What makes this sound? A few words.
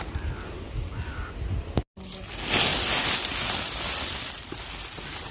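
leaves rustling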